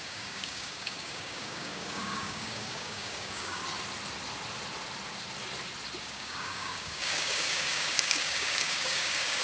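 Beef and vegetables sizzling in a hot grill pan over a portable gas stove, a steady hiss. About seven seconds in, the sizzling suddenly gets much louder and brighter, with a couple of sharp clicks a second later.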